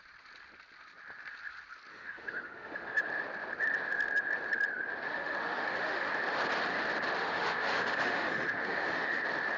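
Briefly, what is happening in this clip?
Mountain bike descending a dirt trail at speed, heard from a helmet camera.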